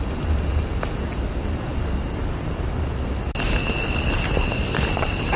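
Crickets chirring in a continuous high-pitched chorus. About three and a half seconds in, the chorus turns louder and settles on a different pitch.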